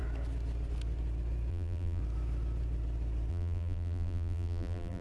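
1974 Ford F250's engine running steadily, heard from inside the cab shortly after a cold start.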